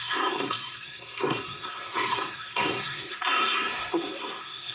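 Spatula stirring a thin, watery masala in a cooking pot: a run of wet sloshing and scraping strokes, with one louder stroke about three and a half seconds in.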